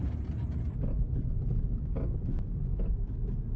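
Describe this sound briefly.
Car driving over rough ground: a loud, steady low rumble with scattered knocks and clunks from the rear coil-spring suspension. The clip is presented as that suspension working on its springs alone, without shock absorbers.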